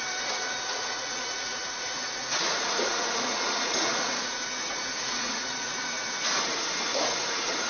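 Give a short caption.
Meccano model crawler tractor running.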